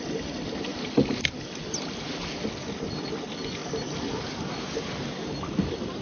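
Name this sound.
water against boat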